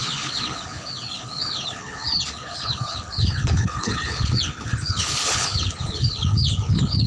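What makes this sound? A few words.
chick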